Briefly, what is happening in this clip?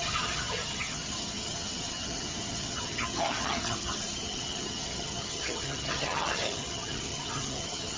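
Bathroom sink tap running steadily, with irregular splashes as shaving lather is rinsed off a face by hand.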